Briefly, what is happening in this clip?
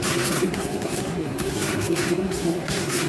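A hand rubbing spice paste into raw whole fish in a metal tray.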